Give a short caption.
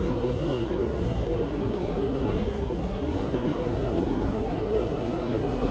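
Steady, loud rumble of a vehicle in motion, continuous and unbroken.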